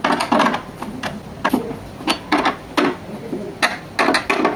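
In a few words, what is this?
clicks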